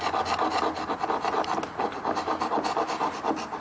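Hand scraper rubbing back and forth on a small turned wooden furniture leg in quick strokes, several a second, scraping off old red-green paint and lacquer to bare wood.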